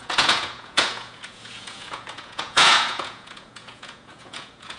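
Plastic front panel of a desktop computer tower being pressed onto its metal case: a couple of knocks about half a second and a second in, then one loud sharp snap about halfway through as it clicks into place, with small ticks and rattles around it.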